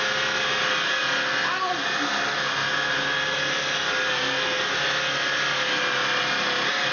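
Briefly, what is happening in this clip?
Shark cordless stick vacuum with a DuoClean floor head running steadily on carpet: a constant motor whine with a held tone.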